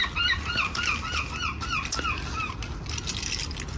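Birds calling over and over: short, repeated calls in quick succession, a few a second, with a single sharp click about two seconds in.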